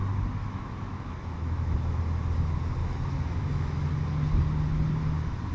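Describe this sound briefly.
Outdoor background noise: a steady low rumble with a low humming drone that changes pitch now and then, like distant road traffic.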